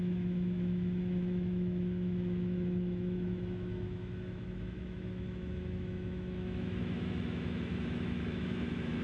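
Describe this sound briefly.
Mercedes-Benz MB Trac 800 tractor's diesel engine running steadily at working speed.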